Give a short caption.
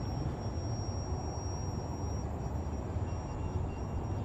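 Steady low rumbling outdoor noise with no distinct events.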